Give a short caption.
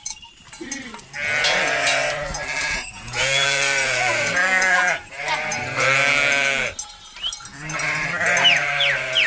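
A flock of sheep and goats bleating continually, many overlapping calls with hardly a break.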